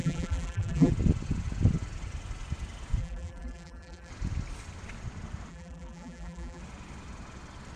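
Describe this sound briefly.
Low thumps and handling noise on the phone's microphone as the car is walked around, over a steady low rumble.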